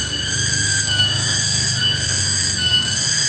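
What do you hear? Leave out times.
Forest insect chorus: several steady high-pitched buzzing tones.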